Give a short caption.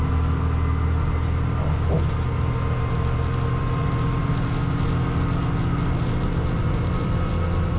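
New Flyer D40LFR diesel bus running steadily at speed: a constant low engine and drivetrain drone with road noise, heard from inside the bus.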